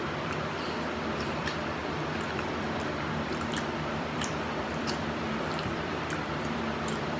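Wet eating sounds of someone eating saucy chicken wings: chewing and lip smacks, heard as scattered small clicks over a steady low hum.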